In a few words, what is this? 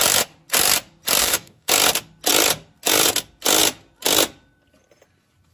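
ratchet wrench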